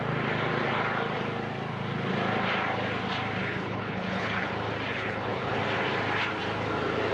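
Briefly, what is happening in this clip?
Air ambulance helicopter flying in on approach to land, its rotor and engine noise steady and loud.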